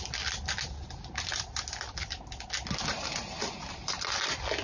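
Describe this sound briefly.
Foil wrapper of a Pokémon card booster pack crinkling and tearing as it is opened by hand.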